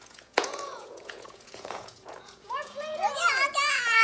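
A small child's high, wavering voice, excited babbling or squealing, in the last second and a half, after a few light clicks and handling noises.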